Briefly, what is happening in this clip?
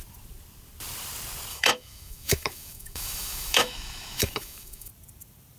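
Three shots from a compound bow fitted with a basic shock-absorber stabilizer.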